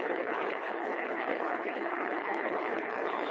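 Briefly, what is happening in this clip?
AM radio receiver tuned to 1430 kHz giving a steady hiss of static with faint crackles, no programme audible.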